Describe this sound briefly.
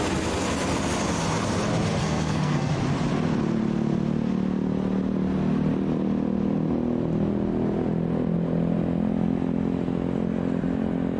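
Boeing 737 jet airliner passing low overhead on landing approach.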